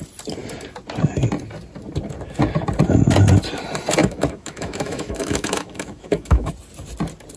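LEGO plastic pieces being handled and fitted back into place: irregular light clicks and knocks of plastic on plastic.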